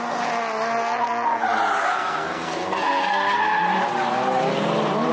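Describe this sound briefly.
Drift cars sliding one after another through a tight road corner. Their engines rev up and down as the drivers work the throttle, and the tyres skid and squeal through each slide.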